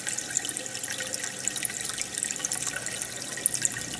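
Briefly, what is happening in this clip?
Aquarium water bubbling and splashing steadily as air from the aerator rises to the surface, with a continuous low hum underneath.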